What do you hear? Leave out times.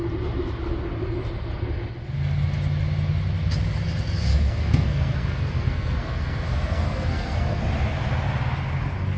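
A vehicle engine running steadily, with road traffic noise.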